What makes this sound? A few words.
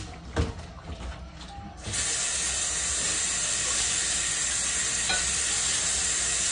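kitchen faucet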